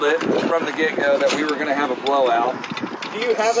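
People talking over a steady background noise.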